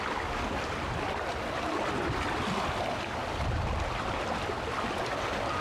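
Steady wash of lake waves against a rocky shoreline.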